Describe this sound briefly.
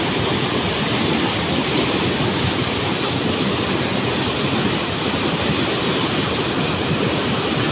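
Flash-flood torrent of muddy water rushing down a riverbed: a steady, unbroken rushing noise.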